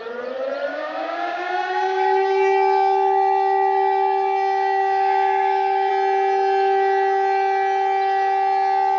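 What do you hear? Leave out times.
Village fire siren, an electromechanical motor siren, sounding the volunteer fire brigade alarm.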